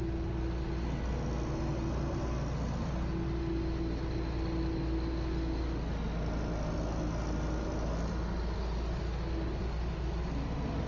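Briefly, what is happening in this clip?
U650 tractor's diesel engine running steadily under load while pulling a plough, heard from inside the cab.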